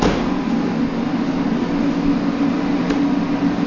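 Steady mechanical hum with a low, even drone, and a sharp click about a quarter second in, with a fainter click near the end.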